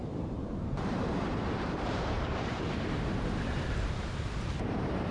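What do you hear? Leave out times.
Surf breaking and washing up a sandy beach, with wind buffeting the microphone.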